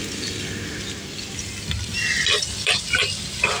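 A steel spoon clicking against a small karahi as okra is stirred, a few light clicks in the second half over a faint frying hiss.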